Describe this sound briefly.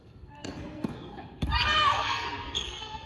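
Volleyballs being struck and bouncing on a wooden gym floor, sharp smacks echoing in a large hall, with players calling out between hits.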